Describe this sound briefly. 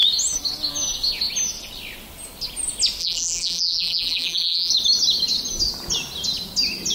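Small birds twittering in bouts, a rapid chatter of short high chirps with brief lulls.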